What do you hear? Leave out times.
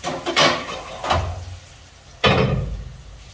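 Kitchenware being handled at a sink and stove.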